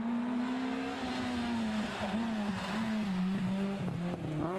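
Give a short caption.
Rally cars' engines revving hard as the cars pass in turn on a tarmac special stage, the note dipping and climbing again through gear changes.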